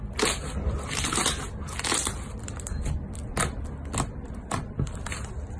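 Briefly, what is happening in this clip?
White fluffy slime with small yellow beads mixed through it, squeezed, poked and stretched by hand: a run of sharp crackling clicks and pops as the slime and beads are worked.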